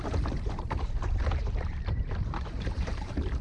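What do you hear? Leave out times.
Kayak paddling: a double-bladed paddle stroking and splashing in the water on alternate sides, with wind rumbling on the microphone.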